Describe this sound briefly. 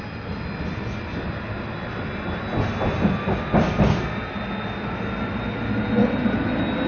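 Electric tram accelerating, heard from inside the car: the traction motor whine rises steadily in pitch over wheel-on-rail rumble that grows louder.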